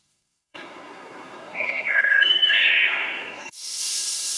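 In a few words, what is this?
big cat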